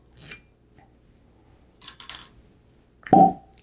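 Cork stopper pulled from a glass whisky bottle: a few faint scrapes as it is worked loose, then a single sharp pop with a brief hollow ring as it comes free, near the end.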